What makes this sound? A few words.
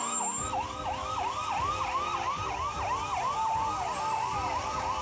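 siren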